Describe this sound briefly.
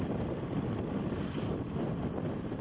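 Wind buffeting the microphone on a moving Honda scooter, over the steady low running of its engine and tyres on the road.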